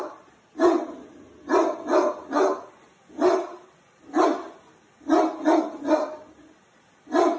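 A Great Dane barking repeatedly in short clusters of two or three loud barks about once a second, with brief pauses between clusters: alarm barking at a mounted deer head on the wall.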